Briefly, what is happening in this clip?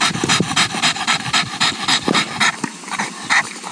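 Boston terrier panting rapidly and rhythmically, out of breath from running after a ball.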